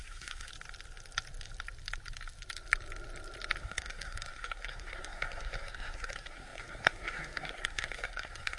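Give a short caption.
Water gurgling and sloshing, heard underwater and muffled. It comes in bursts.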